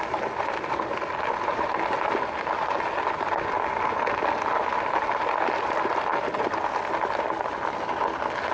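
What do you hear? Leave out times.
Fat tyres of a 2018 Rad Power Bikes RadRover e-bike rolling slowly over a dirt-and-gravel path: a steady crunching hiss with many small pops and clicks from the grit under the tyres.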